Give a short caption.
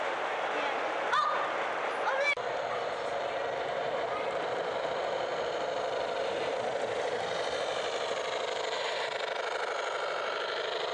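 O-scale model trains running steadily along the layout track over a background of people talking.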